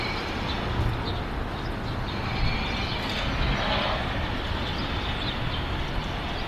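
City street ambience: a steady low hum of traffic.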